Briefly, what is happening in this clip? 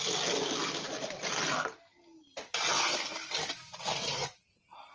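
Mason's trowel scraping across wet cement mortar in long strokes, about nine strokes with short pauses between, smoothing the surface of a freshly cast concrete slab.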